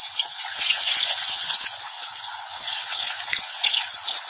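Cabbage kola urundai (cabbage fritter balls) deep-frying in hot oil in a kadai: a steady sizzle full of small crackling pops.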